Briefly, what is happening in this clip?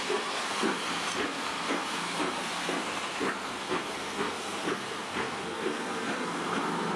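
SNCF 241 P 17 steam locomotive, a 4-8-2, pulling away with a train: exhaust chuffs over a steady steam hiss.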